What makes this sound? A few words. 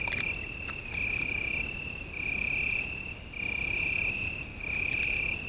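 cricket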